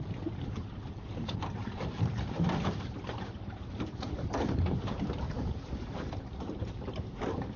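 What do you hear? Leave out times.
Wind buffeting the microphone on a small open boat, with water washing against the hull.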